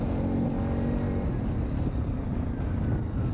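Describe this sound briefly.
ATV engine running under load off-road.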